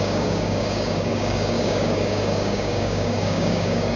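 Electric ice cream machine running, a steady motor hum with a hiss, as it churns and freezes vanilla ice cream mix in its steel bowl.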